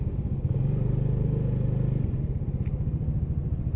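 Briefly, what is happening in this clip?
Yamaha Lagenda 115ZR's two-stroke single-cylinder engine heard from the rider's seat.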